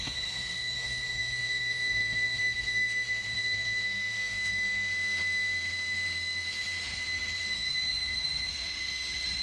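Rail-yard machinery running: a steady high-pitched whine over a low rumble.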